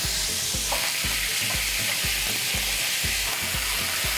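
Cubes of beef sizzling steadily in hot vegetable oil in a frying pan as they sear to a crust, stirred with a wooden spatula.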